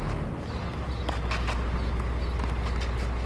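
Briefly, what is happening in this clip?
Tennis rally on a clay court.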